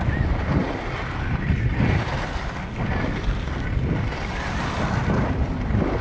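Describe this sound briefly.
Wind rushing over a body-worn action camera's microphone as a skier descends, mixed with the scrape of skis carving on packed snow. The noise swells and eases with each turn.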